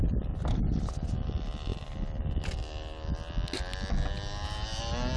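BMW E36 sedan's engine pulling the car away, its pitch rising steadily over the last few seconds as it picks up speed, over a rumbling low noise. Two sharp clicks cut in, about half a second in and about three and a half seconds in.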